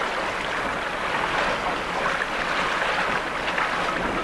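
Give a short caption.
Water rushing and gurgling along the hull of a small boat under way, a steady hiss with scattered tiny splashes.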